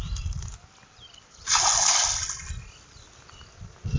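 A single splash of pond water about two seconds in, as a fishing net is pulled through the shallows, with a low rumble before and after it.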